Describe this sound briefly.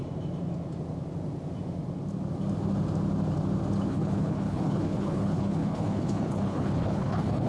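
Off-road vehicle engines running at low speed with tyres rolling over a dirt track.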